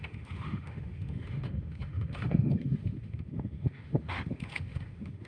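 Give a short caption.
Gill net being hauled by hand over the side of an outrigger fishing boat: irregular knocks and bumps of the net and its floats against the hull over a steady low rumble.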